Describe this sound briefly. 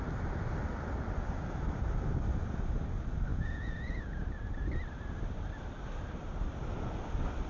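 Strong wind gusting across the microphone, over the wash of surf breaking on rock ledges.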